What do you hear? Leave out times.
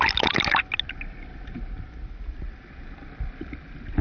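Sea water sloshing and gurgling around a camera dipped at and just under the surface, muffled underwater.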